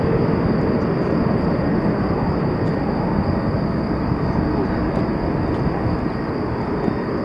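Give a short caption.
Boeing 777 freighter on final approach, its GE90 engines running at low approach power.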